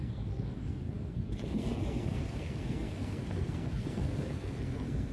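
Small waves lapping and washing onto a sandy beach, with a soft hiss of surf setting in about one and a half seconds in over a steady low rumble.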